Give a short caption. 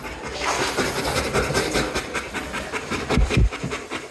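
Dog panting softly and steadily with its mouth open, its muzzle and mouth full of porcupine quills.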